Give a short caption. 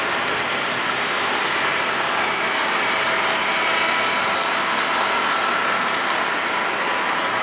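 HO scale model trains running on sectional track, a steady rolling rush of small wheels on rail.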